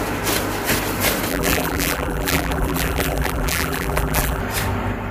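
Hands in thin plastic gloves scooping and pressing spiced mashed-potato mixture into aloo tikki patties: a run of short, irregular crinkles and soft squishes, several a second, stopping shortly before the end.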